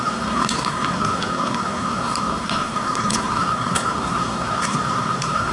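Small plastic sauce sachet crinkling as fingers pick at it and tear it open, with a few sharp crackles scattered through. A steady hum runs underneath.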